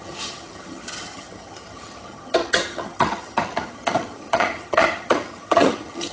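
Hard plastic housing parts of a Roomba Clean Base clicking and knocking as they are handled and set down on a granite countertop: a quick, uneven run of about a dozen sharp clicks starting about two and a half seconds in.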